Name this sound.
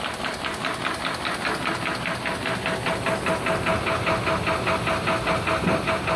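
paper folder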